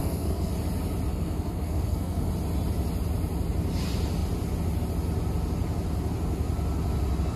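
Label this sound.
train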